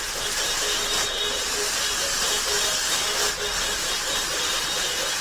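Small electric motors of a toy RC stunt car whirring steadily.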